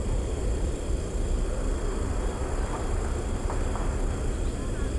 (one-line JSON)
{"title": "台中都會公園, Taichung City - city ambient", "date": "2017-10-09 19:47:00", "description": "Insects sound, Traffic sound, City environment sound, Firecrackers and fireworks, Binaural recordings, Sony PCM D100+ Soundman OKM II", "latitude": "24.21", "longitude": "120.60", "altitude": "296", "timezone": "Asia/Taipei"}